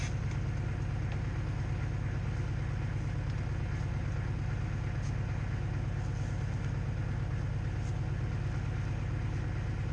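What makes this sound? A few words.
engine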